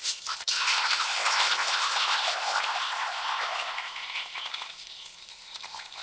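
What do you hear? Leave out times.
Raw rice being washed by hand in a metal pot of water: grains scooped and rubbed.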